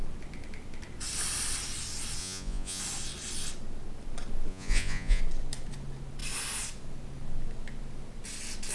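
Aerosol can of white lithium grease spraying through a straw nozzle into garage door hinge pivots. It goes in about five short hissing bursts, the first and last the longest, at a second or so each.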